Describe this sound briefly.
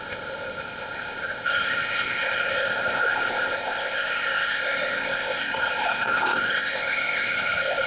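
Underwater recording.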